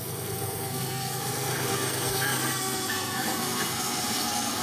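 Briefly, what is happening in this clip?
BNSF diesel freight train approaching and passing, its locomotives running with a steady low drone.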